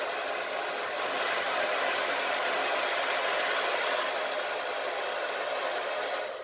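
Kiki Super Turbo 2500-watt hair dryer blowing steadily with its heater switched on, getting a little louder about a second in. Near the end it is switched off and the airflow dies away.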